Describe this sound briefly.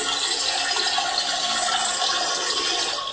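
Toilet flushing.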